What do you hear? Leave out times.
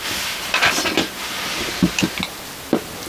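Rotary cutter slicing through a stack of eight layers of cotton fabric on a cutting mat, a soft rasping cut, amid small handling clicks.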